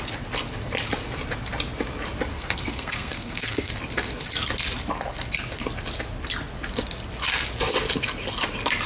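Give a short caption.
Close-up chewing and crunching of crispy Shake & Bake oven-baked chicken, with bites into the crispy coating and wet mouth sounds in a steady stream of short crackly clicks.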